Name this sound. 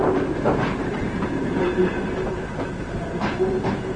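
train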